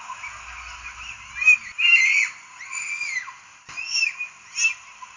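A run of short, high-pitched animal calls, each rising and falling in pitch, about six of them, over a steady hiss. The loudest comes about one and a half seconds in.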